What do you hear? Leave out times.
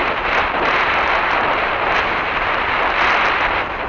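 Wind rushing over the microphone and knobby tyres rolling on a dirt fire road as a mountain bike rides fast, with scattered clicks and knocks from the bike chattering over bumps.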